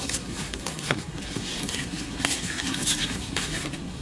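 Baseball cards being flipped through by gloved hands: faint rustling with a few soft clicks as each card slides off the stack, over a low room hum.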